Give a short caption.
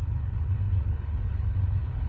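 GE ES44DC diesel locomotive approaching, its low engine rumble growing gradually louder.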